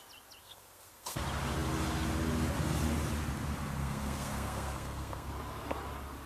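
A motor vehicle's engine, low and loud, starts suddenly about a second in, then slowly fades away. A few bird chirps come before it.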